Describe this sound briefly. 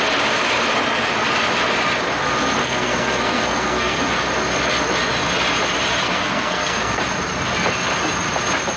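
A diesel-hauled Algoma Central passenger train passing close by: steady wheel noise with rapid clacking over the rail joints and a high, steady wheel squeal.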